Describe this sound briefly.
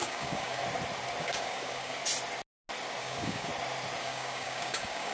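Scattered sharp clicks and knocks of parts being fitted by hand around a motorcycle carburettor, over a steady background hum.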